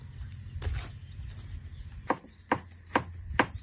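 Kitchen knife slicing an onion on a plastic cutting board, short sharp chops about two to three a second starting in the second half. A steady high insect drone runs underneath.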